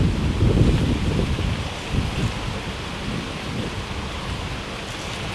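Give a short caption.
Heavy wind blowing in gusts: a low, surging rumble over a steady higher hiss.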